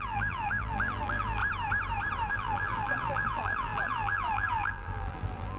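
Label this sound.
siren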